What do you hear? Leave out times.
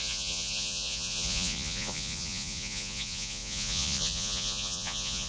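Pieces of rohu fish frying in hot mustard oil in a kadai: a steady sizzle.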